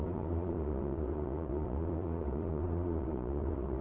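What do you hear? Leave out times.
Steady cabin noise of an airplane in flight: the constant rush of engines and airflow heard from inside the cabin, deep and unbroken, with a faint steady hum underneath.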